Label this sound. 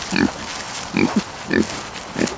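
pig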